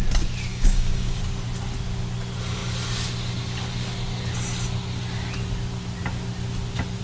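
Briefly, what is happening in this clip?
Steady low hum from a running machine.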